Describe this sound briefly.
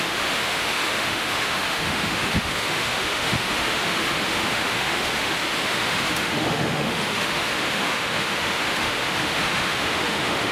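Heavy rain pouring down steadily in a downpour, with a few sharp knocks.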